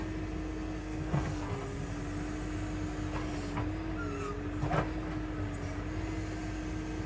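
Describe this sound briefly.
JCB 3CX backhoe loader's diesel engine running with a steady hum.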